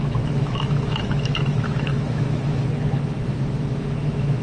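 Canned strawberry milk being poured over ice into a glass: the ice cubes crackle and click for the first couple of seconds, over a steady low hum.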